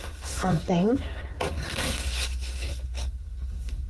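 Paper being handled at a craft table: a sharp tap about one and a half seconds in, then about a second of crinkling, tearing paper noise. Before it comes a brief two-note hum from a voice.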